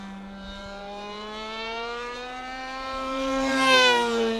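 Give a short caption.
Small propeller aircraft's engine flying overhead.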